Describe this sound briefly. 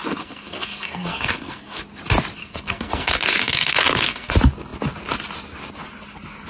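Hands opening a cardboard shipping box: scattered taps and scrapes of fingers on cardboard.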